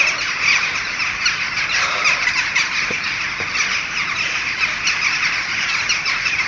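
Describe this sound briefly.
A large flock of crows calling continuously overhead, many cawing calls overlapping at once.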